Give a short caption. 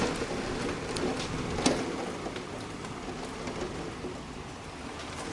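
Heavy rain falling steadily in a severe thunderstorm.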